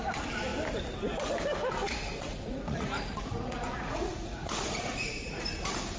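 Badminton rally: several sharp cracks of rackets striking the shuttlecock, irregularly spaced about a second or more apart, over a murmur of background voices.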